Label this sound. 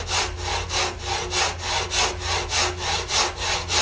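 hand saw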